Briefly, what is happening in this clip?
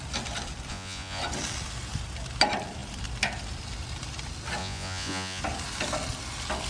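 Chicken pieces sizzling on a grill while a metal spatula and tongs turn them over, scraping and clacking against the grates. There are several sharp metallic knocks.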